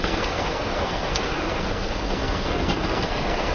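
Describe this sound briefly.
Mountain bike ridden over a rough dirt track.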